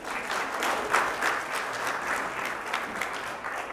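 Audience applauding, strongest about a second in and dying away near the end.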